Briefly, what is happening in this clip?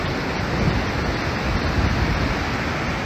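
Storm wind and rough, rushing water (surf and floodwater), with wind buffeting the phone's microphone, a steady noise throughout.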